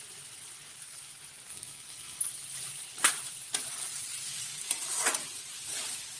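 Masala of potatoes and peas sizzling in a hot metal kadai. From about two seconds in, a spatula stirs it, with a handful of sharp clicks and scrapes of the spatula against the pan.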